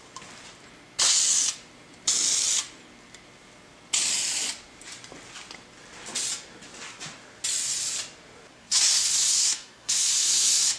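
Aerosol can of Deft clear gloss lacquer spraying in seven short hissing bursts, each about half a second to a second long, one of them much briefer, with faint light clicks between.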